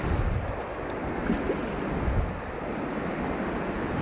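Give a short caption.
Choppy river water rushing and splashing around a kayak's hull, with wind buffeting the microphone in uneven gusts.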